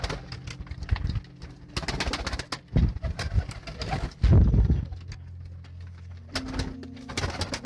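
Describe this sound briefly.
Domestic pigeons cooing in a loft, broken by three spells of loud wing flapping and scuffling, with a steady low drone underneath.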